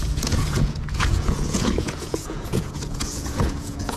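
Cardboard box flaps being pulled open and folded back by hand, with scattered scrapes and rustles of corrugated cardboard and two sharper knocks, one near the middle and one about three-quarters through.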